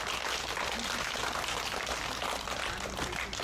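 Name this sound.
clapping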